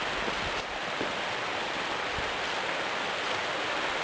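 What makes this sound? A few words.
ambient noise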